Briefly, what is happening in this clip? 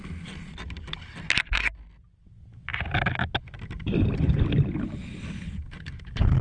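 A scuba diver breathing underwater.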